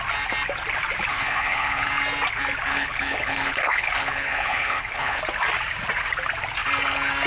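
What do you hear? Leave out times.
Shallow stream water trickling and splashing around wading boots, with a steady buzzing hum from the electrofishing rig that comes on and cuts out in stretches as the poles are worked.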